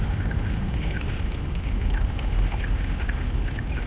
berlin wall of sound - panke river next to s-bahn, pankow. submitted by j.dickens & f.bogdanowitz.
Berlin, Germany